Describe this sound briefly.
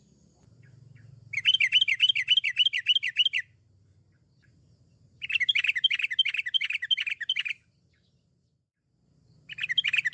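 Yellow-vented bulbul singing in bursts.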